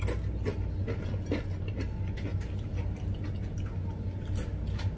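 Crunchy black ghost-pepper chips being chewed close to the microphone: irregular crisp crunches over a steady low hum.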